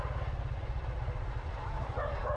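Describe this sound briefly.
Motorbike engine running at steady speed with a fast, throbbing low rumble.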